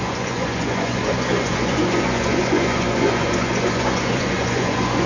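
Aquarium water bubbling and trickling from air-driven filtration, steady and unbroken, over a steady low hum.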